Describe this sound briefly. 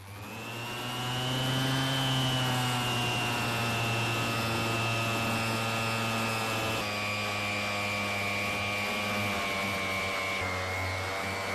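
A power sanding tool starts up.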